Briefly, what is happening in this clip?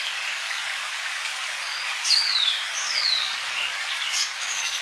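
Forest ambience.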